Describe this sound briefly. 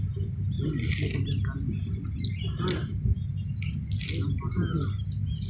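Small birds chirping repeatedly over a steady low rumble, with a few short scratchy noises in between.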